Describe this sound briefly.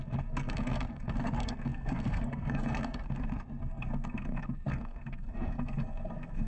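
Ultralight trike's rear-mounted pusher engine and two-blade propeller running loud and steady as the trike taxis over grass, with frequent short crackles over the engine note.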